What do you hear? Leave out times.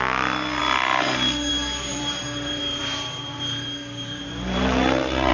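Electric Mikado Logo 600 RC helicopter in flight at low headspeed: a steady high-pitched motor whine under the whoosh of the rotor blades.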